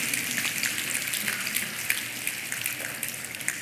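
An audience of many people snapping their fingers: a faint, scattered crackle of small clicks, like rain, that thins out towards the end.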